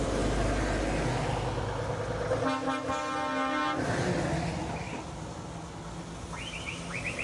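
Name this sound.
truck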